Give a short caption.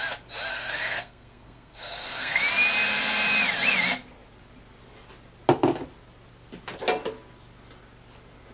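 Cordless drill driving a screw into a wine bottle's cork: a short burst.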